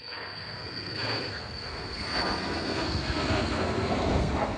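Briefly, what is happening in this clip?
Military jet passing overhead.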